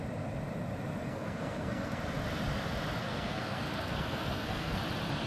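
Steady rushing of water at a dam, an even hiss with no breaks.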